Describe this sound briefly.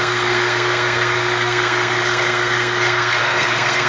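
Small engine of a motorized sprayer running steadily at constant speed while termiticide is pumped into the soil through an injection rod.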